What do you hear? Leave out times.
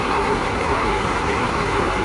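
Caterpillar wheel loaders' diesel engines idling steadily.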